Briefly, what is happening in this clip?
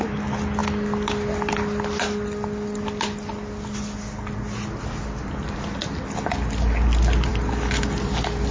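A dog gnawing on a raw whitetail deer foreleg: its teeth make wet chewing and sharp, scattered cracks and crunches on the bone.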